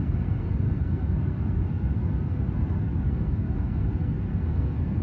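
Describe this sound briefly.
Jet airliner cabin noise heard from a window seat over the wing on descent.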